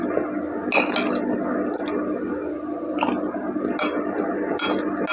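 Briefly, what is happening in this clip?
A metal spoon clicking and scraping against a ceramic bowl many times at irregular intervals, with chewing between the strokes, over a steady low hum.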